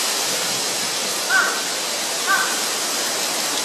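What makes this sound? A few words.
animal call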